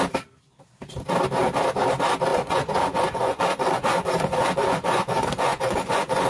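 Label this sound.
hand saw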